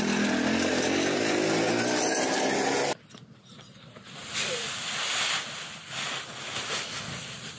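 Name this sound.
motorcycle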